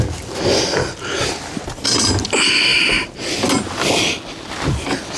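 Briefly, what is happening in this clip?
Foam-insulated copper refrigerant lineset being dragged and bent by hand across wooden boards: irregular scraping, rustling and knocks.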